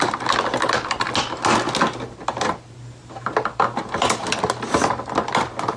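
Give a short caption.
Irregular sharp clicks, snaps and scrapes of plastic toy packaging being worked loose and cut with a knife to free a figure from its box tray.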